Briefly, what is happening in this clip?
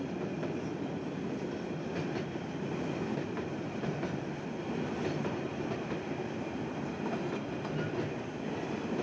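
Mixed freight train's wagons rolling steadily past: a continuous rumble of steel wheels on the rails, with scattered clicks as they run over the rail joints.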